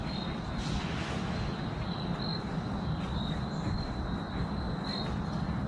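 An insect's steady high-pitched trill that swells briefly now and then, faint over a low steady outdoor rumble.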